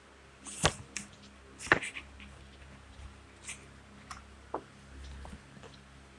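Scattered faint clicks and taps over quiet room tone, the two sharpest about a half and one and a half seconds in: a picture card and a sheet of paper being handled.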